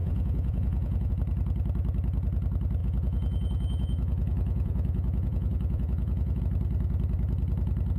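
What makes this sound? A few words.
motorcycle engine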